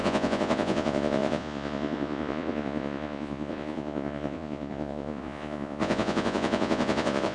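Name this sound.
helicopter cannon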